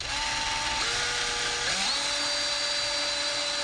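DeWalt cordless drill boring a pilot hole into window molding for a blind bracket. The drill starts about a quarter second in and runs steadily, its whine shifting in pitch twice.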